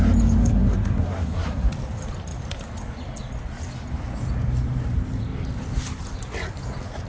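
Wind buffeting the microphone, heavy at first and dying down after about a second, with one soft thud about one and a half seconds in. Near the end there is a faint short whine from a Rottweiler.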